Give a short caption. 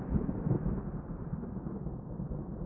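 Thunder.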